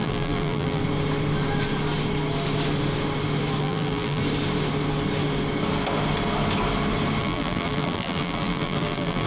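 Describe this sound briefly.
Steady hum of kitchen machinery, with a few brief knocks from handling utensils.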